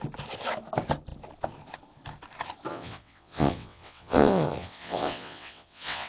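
Hands opening a cardboard trading-card box and tearing open the plastic-wrapped card pack inside, with crinkling of the wrapper and a couple of falling squeaks about three and a half seconds in.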